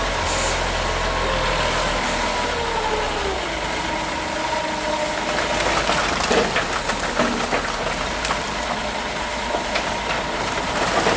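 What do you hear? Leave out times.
Diesel front loader working, its engine note rising and falling several times as it works the hydraulic arm to tip coal into a steam tank locomotive's bunker, with a few clatters of coal.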